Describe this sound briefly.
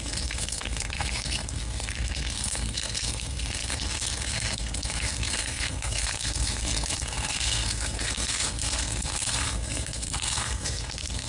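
Sticky green glue slime being squeezed and kneaded by hand, giving a continuous irregular run of small wet crackles and pops as it stretches and sticks to the fingers.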